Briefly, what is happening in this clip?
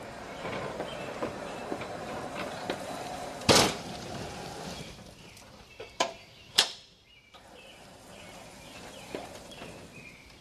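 A homemade electric lawn tractor's drive motor running with a steady hum as it pushes into an old wooden cabinet.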